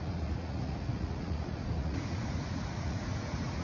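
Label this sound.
floodwater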